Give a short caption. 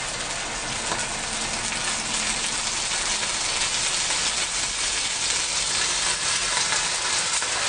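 Slices of French toast sizzling in butter and oil in a nonstick frying pan, a steady hiss.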